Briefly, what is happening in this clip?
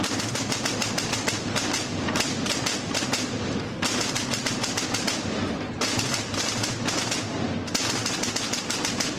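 Massed Holy Week drum band of snare drums and bass drums playing a fast, dense marching rhythm of rolls and beats.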